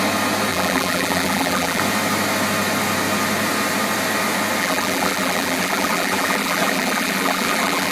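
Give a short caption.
MAHO MH 700 C CNC milling machine running with its table traversing: a steady whirring noise carrying a couple of steady high whine tones.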